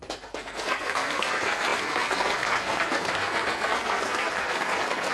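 Audience applauding: many people clapping in a steady, dense round that starts just after the first moment.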